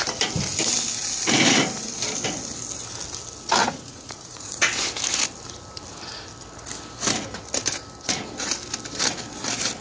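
Metal tongs clacking and scraping on a charcoal kettle grill's grate as ribs are lifted off, with scattered irregular clicks and a sharp knock about three and a half seconds in. Aluminium foil crinkles lightly near the end.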